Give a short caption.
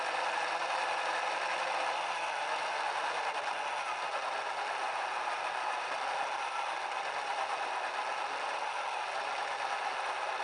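Small electric drive motors and gearing of a tracked FPV rover running, picked up close by its onboard camera.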